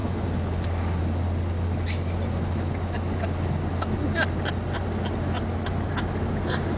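Steady car road noise inside the cabin, with a run of about a dozen quick wet clicks in the middle as a Siberian husky licks and chews at cotton candy.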